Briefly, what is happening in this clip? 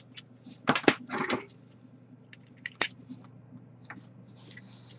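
3D-printed plastic support material snapping and cracking as it is picked and pried off a printed buckle with pliers and a pick: many irregular sharp clicks and scrapes.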